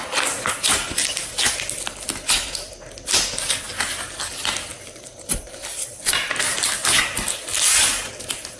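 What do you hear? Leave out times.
Hands squeezing, poking and stretching glossy slime, making a stream of irregular sticky crackles and pops as air pockets in the slime burst.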